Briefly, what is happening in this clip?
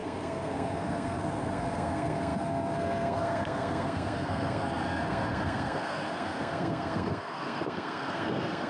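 Airbus A330-900's Rolls-Royce Trent 7000 turbofans running at taxi power: a steady jet rush with a constant whine held on one note.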